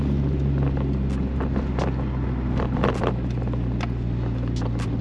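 Turbocharged 1.6-litre Nissan Sentra B13 engine running steadily while driving, heard from inside the cabin, with a few light clicks over the engine hum. The car is running on a newly installed speed-density setup with no MAF sensor and is not yet tuned.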